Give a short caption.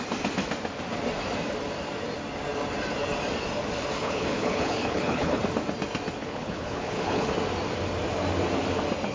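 Autorack freight cars rolling past close by: a steady rumble and rattle of steel wheels on the rails, with a quick clickety-clack as the wheels cross rail joints.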